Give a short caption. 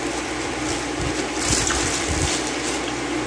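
Chewing and mouth sounds of someone eating pizza, with scattered soft thumps and clicks, over a steady low hum.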